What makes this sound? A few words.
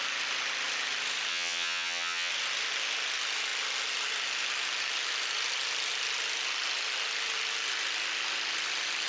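tractor engine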